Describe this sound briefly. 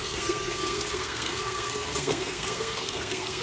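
Steady rush of running water in a koi pond, with a few faint clicks over it.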